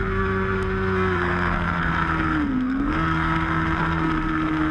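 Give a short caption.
Onboard sound of a 750 superbike racing motorcycle's engine at high revs, rising and falling with the throttle through corners.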